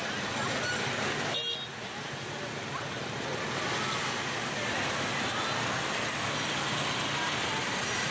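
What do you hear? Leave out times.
Dense motorbike and scooter traffic crawling through a crowded street: many small engines running together, with short horn beeps several times and people's voices in the crowd.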